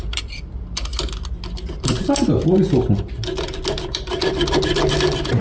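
Irregular metallic clicks and knocks of a rusty car exhaust being pushed and rocked sideways by hand, with a faint voice mumbling in the second half.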